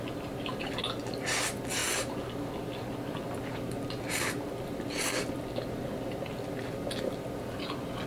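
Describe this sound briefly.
A person slurping instant ramen noodles from chopsticks.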